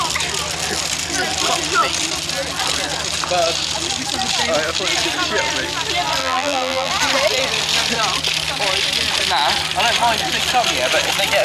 Sandbanks Beach, Dorset - People passing on the prominade, Sandbanks.
Late March, sunny weather on the beach. Recorded on a Fostex FR-2LE Field Memory Recorder using a Audio Technica AT815ST and Rycote Softie
UK, 30 March 2012